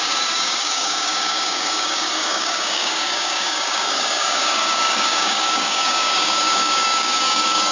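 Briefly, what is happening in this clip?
iRobot Roomba 530 robot vacuum running across a hard wooden floor.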